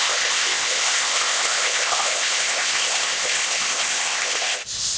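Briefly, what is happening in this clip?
Small backyard rock waterfall spilling over a stone ledge into a pond.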